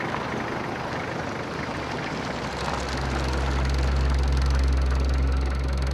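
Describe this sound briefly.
Pickup truck (ute) driving slowly over rough ground at night: steady engine and tyre noise.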